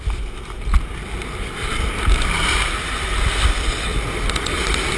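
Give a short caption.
Skiing or snowboarding down a groomed piste: the snow-sport gear's base and edges scraping over packed snow, with wind rushing on the action camera's microphone.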